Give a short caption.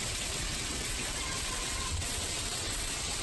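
Steady outdoor hiss, even and unbroken.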